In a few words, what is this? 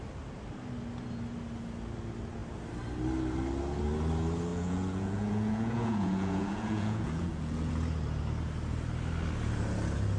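road traffic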